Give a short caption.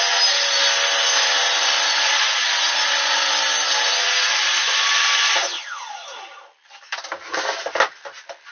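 Small clicks and knocks of toggle clamps and a board being handled on a wooden table saw sled.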